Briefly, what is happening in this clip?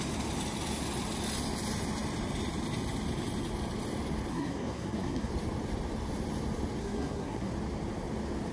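Idling fire apparatus and ambulances: a steady, loud engine drone that runs without a break.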